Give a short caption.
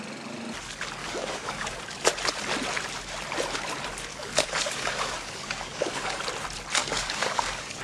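A boat's motor running steadily with a low hum.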